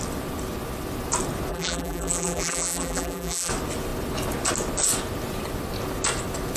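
Close-miked mouth sounds of a person eating instant noodles: about ten short wet slurps and smacks, spaced irregularly, the loudest about three seconds in.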